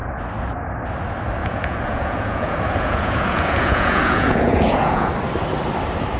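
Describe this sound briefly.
A vehicle passing close by.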